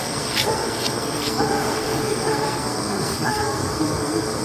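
A few short animal calls, about one a second, over a steady high-pitched insect drone.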